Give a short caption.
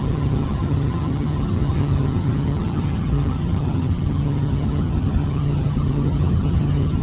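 Shore Line East electric multiple-unit train moving off along the track, a steady low rumble with hiss.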